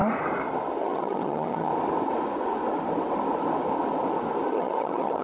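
Steady rushing of shallow stream water running over stones, even and unchanging throughout.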